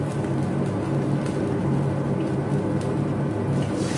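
Oil sizzling in a steel wok over a gas burner, with faint crackles over a steady low hum. About four seconds in, water poured from a bowl hits the hot oil and sets off a sudden loud hiss.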